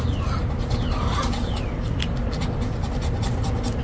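A scratcher coin rubbing the latex coating off a scratch-off lottery ticket in a quick, irregular series of short scrapes.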